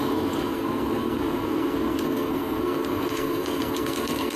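Induction cooktop running on its high deep-fry setting to heat a bowl of milk: a steady hum, with light irregular ticks from about two seconds in.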